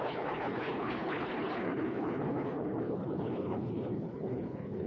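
Grumman X-29A's General Electric F404 turbofan engine running as the jet comes in to land: a loud, steady jet noise that eases slightly in the second half.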